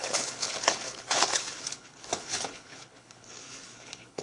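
Paperboard takeout boxes being handled and opened: irregular rustling and crinkling of paper and cardboard, with a sharp snap of the box near the end.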